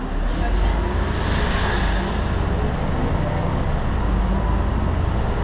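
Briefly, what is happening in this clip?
Heuliez GX 327 city bus's rear engine idling while standing at a stop.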